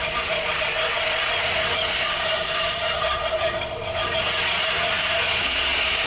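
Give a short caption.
Wire whisk scraping and swishing through a thick roux-and-vegetable sauce in a hot cast iron skillet, with the sauce sizzling and bubbling as boiling seafood stock is whisked in.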